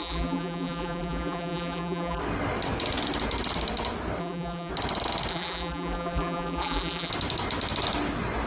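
Rapid ratchet-like clicking of a T-Eagle rifle scope's adjustment turret being turned, in five short runs of about ten clicks a second, as the reticle is adjusted onto the point of aim.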